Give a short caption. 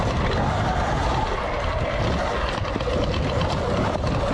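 Sur-Ron electric dirt bike riding a rough gravel trail: the electric motor and drivetrain whine rises and falls with speed over a steady heavy rumble of the bike and wind on the camera.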